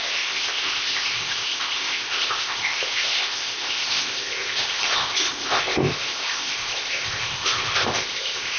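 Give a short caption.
Steady hiss of running water, with a few faint clicks and knocks.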